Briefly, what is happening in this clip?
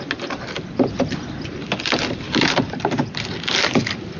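Hand tool knocking on the old wooden hull planks of a double-diagonal planked boat: about six sharp, irregularly spaced blows as the planks are worked loose.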